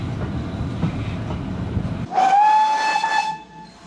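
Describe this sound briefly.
Wind buffeting the microphone over the rumble of a moving train.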